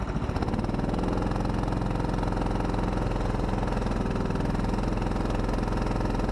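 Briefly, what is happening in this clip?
Go-kart engine idling, heard from on board the kart.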